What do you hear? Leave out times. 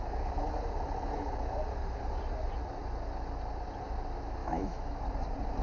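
A vehicle engine idling with a steady low rumble, with faint voices talking underneath.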